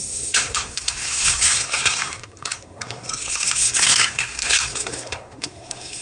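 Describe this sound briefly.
Rustling and sharp clicks from a plastic toy fire truck being handled close to the microphone, in several separate bouts.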